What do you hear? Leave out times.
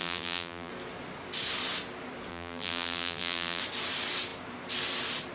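Gravity-feed air spray gun hissing in repeated on-off bursts as the trigger is pulled for each pass of paint.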